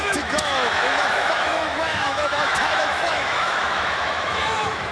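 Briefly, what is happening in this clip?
Arena crowd and cornermen shouting and cheering, many voices overlapping, during a kickboxing exchange. Now and then there is the sharp smack of a strike landing.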